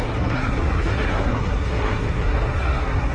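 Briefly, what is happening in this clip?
Wind rushing over a chin-mounted action camera at riding speed, a steady low rumble, mixed with knobby mountain-bike tyres rolling over a dry dirt trail and the bike clattering over bumps now and then.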